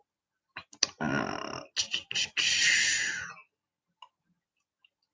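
A man's soft breathy laugh and exhale, with a few small mouth clicks, in the first half; then quiet.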